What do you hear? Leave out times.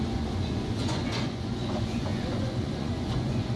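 Steady low rumble of a working kitchen, with a few sharp metal clinks of tongs and steel pans.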